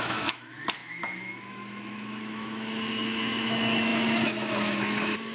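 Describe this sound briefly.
Electric centrifugal juicer motor running with a steady whine as carrots are fed down the chute and shredded.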